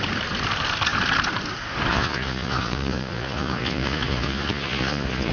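Wind rushing over the microphone and knobby tyres rolling over a dirt track as a Santa Cruz V10 downhill mountain bike descends, with small clacks and rattles from the bike over the bumps.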